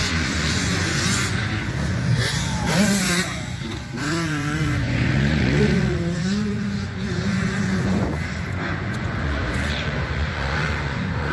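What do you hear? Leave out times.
Dirt bike engines revving up and down over and over, their pitch rising and falling as the bikes go around the track and over the jumps.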